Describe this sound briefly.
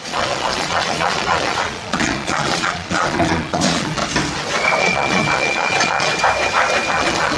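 Wooden spatula stirring and scraping thick, frothing Mysore pak mixture of gram flour, sugar syrup and hot oil around an iron kadai, in a quick, busy, scratchy rhythm.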